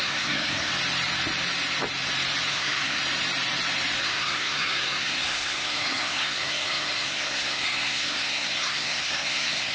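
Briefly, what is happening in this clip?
Log band saw running steadily: a constant low hum under an even whirring noise as its blade cuts lengthwise through teak logs pushed along the table.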